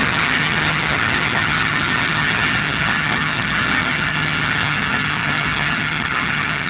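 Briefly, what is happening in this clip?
Passenger coaches of a diesel-hauled Pakistan Railways express rolling past at speed: a steady rush and rumble of wheels on rail.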